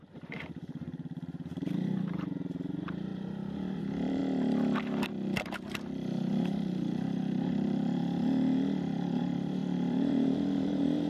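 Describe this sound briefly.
Enduro dirt bike engine revving up and down in several bursts.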